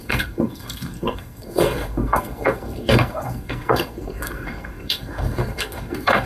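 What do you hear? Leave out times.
Eating sounds: chopsticks and a wooden spoon clicking and scraping against ceramic bowls, with short wet slurps of jjajangmyeon noodles, coming at irregular moments.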